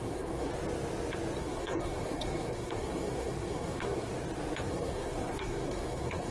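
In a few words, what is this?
hobby knife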